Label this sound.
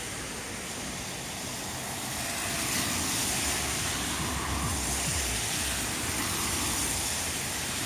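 car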